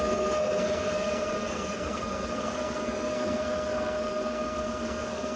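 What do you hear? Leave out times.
PKP Intercity ED161 (Pesa Dart) electric multiple unit passing at speed: a rising rush of wheels on rails.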